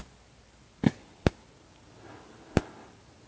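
Ballpoint pen writing on paper, mostly very quiet: five sharp light taps as the tip meets the page, with a faint scratch of the pen about two seconds in.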